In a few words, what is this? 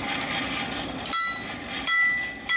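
hammer on anvil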